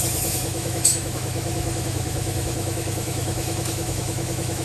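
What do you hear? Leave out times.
An engine or motor runs steadily in the background with an even hum.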